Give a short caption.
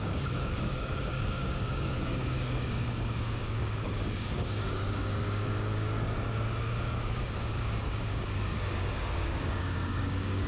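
Sport motorcycle engine cruising at low speed, heard from the rider's seat.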